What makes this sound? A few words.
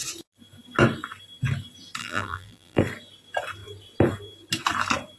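utensil on glass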